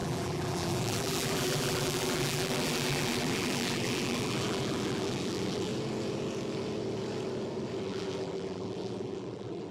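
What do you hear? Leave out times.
Supercharged engines of v-drive drag boats running at full throttle as the boats race past.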